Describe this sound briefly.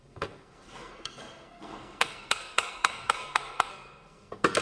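Knocks and clicks from handling a brushless motor's finned aluminium housing.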